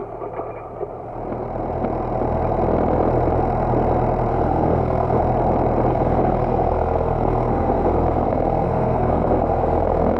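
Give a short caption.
Universal DT445 tractor's diesel engine running steadily under load while pulling a disc harrow through the soil, with sharp knocks now and then.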